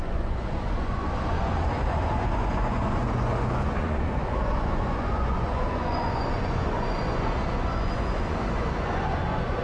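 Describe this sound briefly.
Busy city street traffic: double-decker buses and cars passing, a steady low rumble throughout, with indistinct voices of passersby mixed in.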